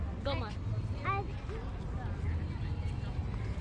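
Voices of people walking on a busy promenade, with two short high-pitched calls about half a second and a second and a quarter in, over a steady low rumble.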